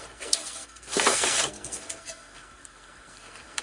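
Wiring being handled and pulled inside a sheet-metal UPS chassis: a short scraping rustle about a second in, with a few light clicks around it.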